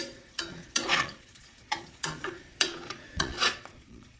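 Metal slotted spoon stirring steak and gravy in a cast-iron pan, with repeated short scrapes and clinks against the pan, unevenly spaced about every half second.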